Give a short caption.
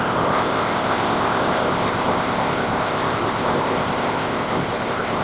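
Steady, even rushing noise with no distinct sounds in it, holding one level throughout.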